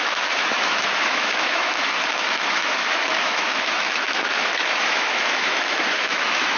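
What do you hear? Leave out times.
Pouring rain falling steadily on tent fabric, heard from inside the tent, with a couple of faint clicks.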